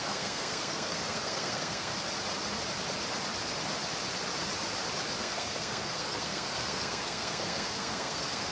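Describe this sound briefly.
Creek water rushing steadily over rocks in a shallow riffle.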